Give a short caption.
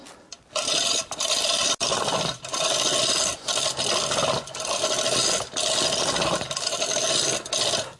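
A hand-operated 2-ton chain fall being worked.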